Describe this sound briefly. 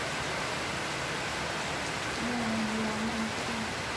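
Steady rain pouring down, an even hiss of rainfall.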